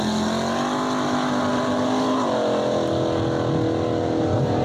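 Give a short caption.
Two drag-racing cars launching and accelerating hard down the strip, engine pitch climbing.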